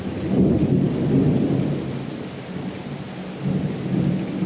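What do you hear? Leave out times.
Heavy rain falling steadily. Thunder rumbles in two long rolls.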